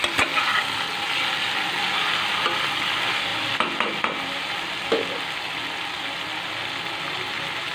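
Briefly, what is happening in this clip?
Chicken pieces and potatoes sizzling in masala in a pot while being stirred.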